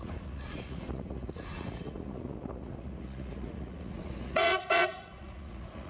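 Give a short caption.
A CRRC Ziyang CDD6A1 diesel-electric locomotive passing close by, hauling passenger coaches.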